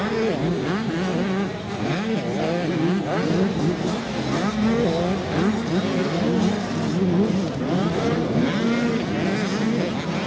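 Several motocross bikes racing at once. Their engines overlap and keep revving up and down in pitch as the riders throttle through the turns and over the jumps.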